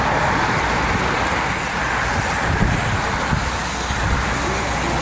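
A large pack of racing bicycles passing close by: a steady, loud hiss and whir of many tyres on the road surface and spinning drivetrains.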